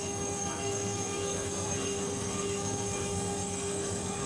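Mini CNC router's spindle running with a steady whine while an engraving bit cuts into a brass disc, the cutting noise continuous under the tone.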